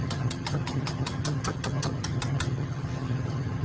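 Stencil brush pouncing paint through a stencil onto a painted board: a quick even run of light taps, about seven a second, that stops about two-thirds of the way through, over a steady low hum.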